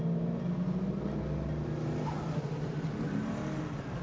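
Turbocharged Nissan RB30 straight-six in a Holden VL Commodore, heard from inside the cabin, pulling steadily on track. It eases back slightly about a third of the way through, then runs on at an even drone.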